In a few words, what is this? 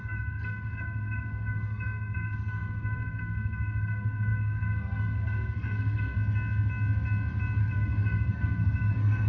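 crossing bell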